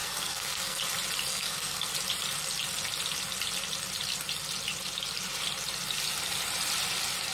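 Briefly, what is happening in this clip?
Marinated fish steaks shallow-frying in hot oil in a pan.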